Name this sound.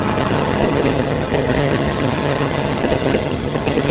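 passenger train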